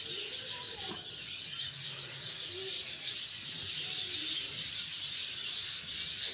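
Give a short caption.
An egg-bound hen budgerigar flapping and calling as it is caught by hand in a wire cage and held.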